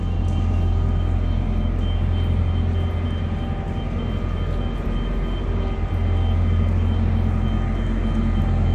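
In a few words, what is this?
transporter engine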